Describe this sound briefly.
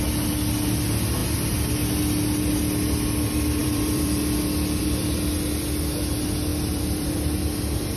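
Mobile misting robot running as it rolls along: a steady fan-like whoosh with a continuous low hum.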